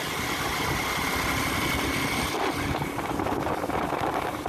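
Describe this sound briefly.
Motorcycle engine running steadily while riding along a road, with wind noise on the microphone.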